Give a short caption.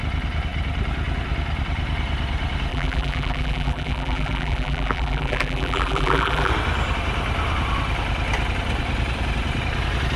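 Royal Enfield Interceptor 650 parallel-twin engine running steadily at low revs.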